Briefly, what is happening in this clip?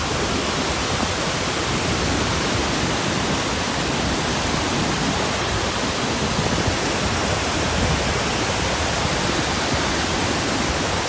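Iguazu Falls pouring into the river below: a steady, even rush of falling water.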